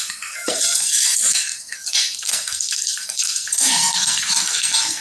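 Cumin seeds and whole spices crackling and sizzling in hot mustard oil in a metal kadai, with sharp pops throughout. Near the end a metal spatula scrapes and clinks against the pan as it stirs.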